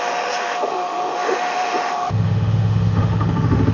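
An even hiss with a steady high tone, which changes abruptly a little over two seconds in to the steady low rumble of a vehicle driving, heard from inside the cabin.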